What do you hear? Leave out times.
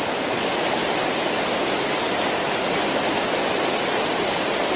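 Shallow creek rushing over rocks: a steady, even rush of flowing water.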